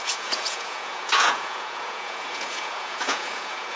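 Paperback manga volumes being handled and set on a shelf: one sharp slap of a book landing about one and a half seconds in, with a few light taps around it.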